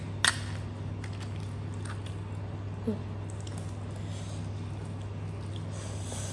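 Fingers picking apart sauced crab, with a few sharp clicks of crab shell and soft wet rustling, and faint chewing, over a steady low hum.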